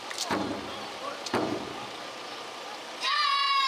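A large taiko drum on the float is struck three times, about a second apart, each a deep thud. About three seconds in, a loud, high, long shout begins and falls slightly in pitch as it is held.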